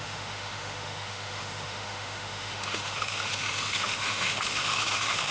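Water starting to spout from a pond pump's outlet pipe and splash back into the pond, coming in about two and a half seconds in and growing louder as the pump speeds up.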